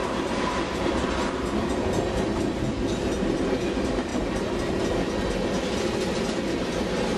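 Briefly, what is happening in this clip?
Freight train of tank cars rolling past close by: a loud, steady noise of steel wheels running on the rails.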